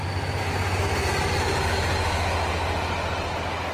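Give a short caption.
West Coast Railways Class 57 diesel locomotive, an EMD two-stroke engine, approaching at speed under power and passing.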